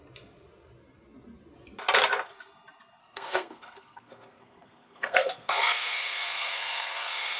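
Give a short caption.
A few short handling knocks.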